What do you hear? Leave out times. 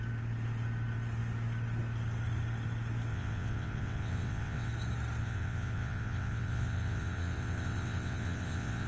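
Heavy diesel engines of a mining excavator and haul truck running steadily with a deep hum.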